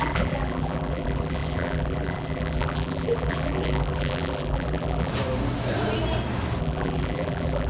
Bolton Hill, Baltimore, MD, USA - Bunting 2nd Floor Overhearing
Monday Morning 11:30.
Bunting second floor, advisory area with people talking, eating and working.
Using Tascam DR40.
Recorded in stereo mode.
19 September 2016, 11:37